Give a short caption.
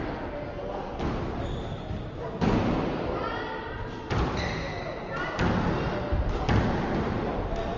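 A squash rally: the ball struck by rackets and smacking off the walls of the court in a fast, irregular series of sharp hits with a hall-like echo, mixed with short high squeaks of shoe soles on the wooden floor.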